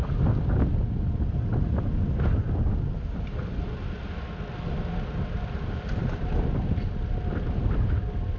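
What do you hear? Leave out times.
Steady wind rush on the microphone and road rumble from a bicycle riding along an asphalt road.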